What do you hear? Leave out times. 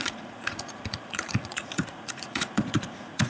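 Typing on a computer keyboard: irregular runs of quick key clicks broken by short pauses.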